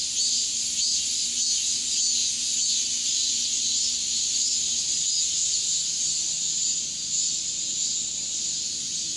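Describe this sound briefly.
Cicadas calling in a dense summer chorus: a steady, high-pitched, rapidly pulsing buzz.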